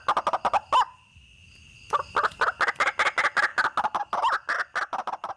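White-breasted waterhen calls from a lure recording: a rapid run of loud, repeated croaking notes that stops about half a second in, then starts again a second later in a long series that fades near the end. A thin, steady high tone runs underneath.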